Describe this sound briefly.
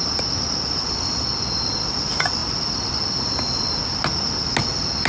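Night insects, crickets among them, trilling steadily with a high continuous trill and a pulsing chirp, with a few scattered clicks and taps.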